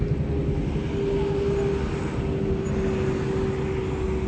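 Heavy diesel truck engines labouring slowly up a steep climb in low gear, a dense low rumble with a steady drone at one pitch, mixed with motorcycles passing close by.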